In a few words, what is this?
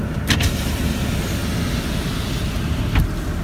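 car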